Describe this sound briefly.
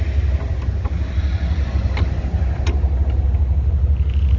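Steady low rumble under a few sharp metallic clicks of hand tools working a hose clamp on a radiator line.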